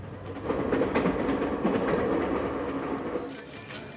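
Passenger train passing, a rumble with repeated clacks of the wheels on the rails, swelling up about half a second in and fading away near the end.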